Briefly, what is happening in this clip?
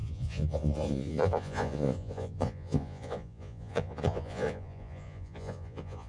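Plastic wiring-harness connectors being handled and pushed together: scattered sharp clicks, scrapes and rustling of cables.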